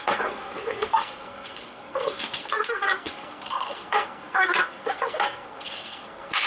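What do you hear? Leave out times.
A cocktail shaker of tin over glass with ice: two sharp knocks.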